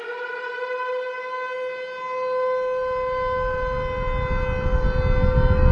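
Air-raid siren winding up and settling into a steady wail, with a deep rumble coming in underneath about halfway through and growing steadily louder.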